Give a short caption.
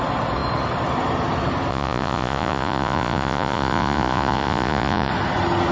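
Diesel engine of a 2014 Freightliner Cascadia tandem-axle road tractor idling steadily, growing louder toward the front of the truck.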